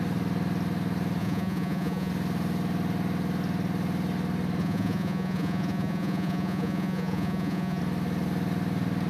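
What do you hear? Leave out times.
Gas engine driving a Comet P40 pump on a soft wash rig, running steadily at a constant pitch.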